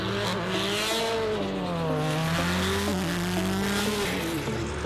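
Race car engines revving hard on track, the pitch rising and falling, with tyre squeal. The engine note changes about three seconds in as a different car comes through.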